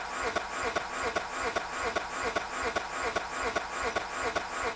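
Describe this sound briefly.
Car engine cranking over on the starter without catching, an even, unbroken rhythm of compression pulses that never rises into running.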